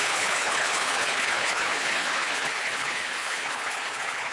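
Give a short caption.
Large concert audience applauding, the applause fading steadily away.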